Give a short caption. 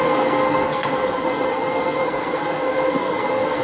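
Steady hum and hiss of a welding machine running, likely its cooling fan, with a few sharp clicks.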